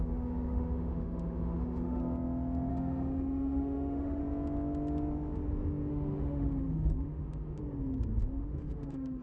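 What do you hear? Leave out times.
BMW E46 M3 CSL's straight-six engine heard from inside the cabin under hard track driving: steady at high revs.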